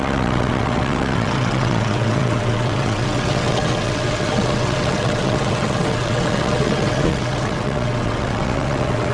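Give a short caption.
John Deere 7710 tractor's diesel engine idling steadily.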